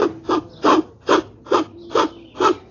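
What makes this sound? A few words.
bird call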